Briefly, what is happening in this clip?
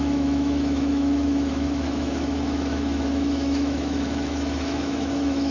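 PC120 hydraulic excavator's diesel engine running under load with a steady hydraulic whine as the bucket is curled to tip out concrete.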